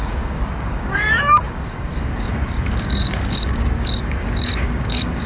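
A street cat meowing twice, two short calls a second and a half apart, the second louder. Under them an insect chirps in an even rhythm, more strongly in the second half.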